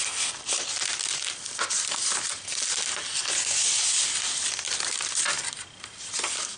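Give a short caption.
Paper rustling and crinkling as handmade journal pages, paper tags and ephemera are handled and turned, in a string of irregular rustles.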